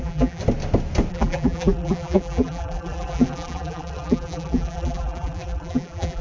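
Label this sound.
car door panel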